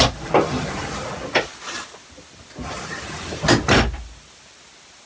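Knocks and rattles of household things being moved about, then one loud bang about four seconds in, like a door or cupboard being shut.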